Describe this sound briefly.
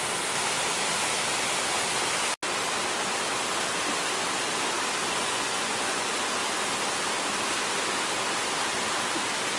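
Steady rush of a shallow, rocky stream flowing over stones.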